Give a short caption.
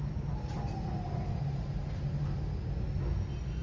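Steady low background rumble, with a few light knocks as a wooden ceiling frame is lifted and handled against the ceiling.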